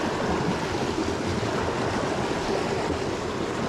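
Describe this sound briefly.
Creek water rushing.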